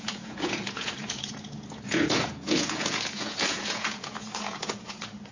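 Clear plastic bag crinkling and rustling in irregular bursts as hands handle it and put small toy ammunition back inside; the loudest crinkle comes a little over one and a half seconds in.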